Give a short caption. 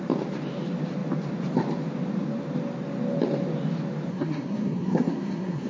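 Tennis balls struck back and forth with racquets in a steady baseline rally.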